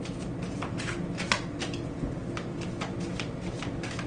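A deck of oracle cards being shuffled by hand: an irregular run of soft card slaps and flicks, one louder slap about one and a half seconds in, over a steady low hum.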